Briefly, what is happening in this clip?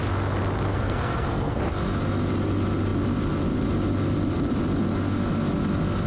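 Lifan KPX 250 single-cylinder motorcycle engine running steadily at cruising speed, mixed with wind and road noise while riding.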